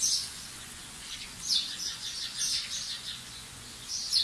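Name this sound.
bird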